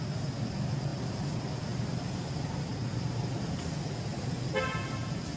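A steady low rumble, like a running motor, with one short horn-like toot about five seconds in.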